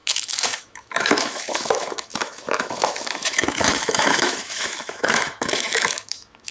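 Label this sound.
card pack wrapper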